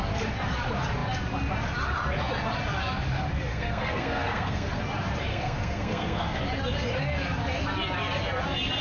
neoscenes: cafe for lunch with Morgan
Sydney NSW, Australia, 21 November 2009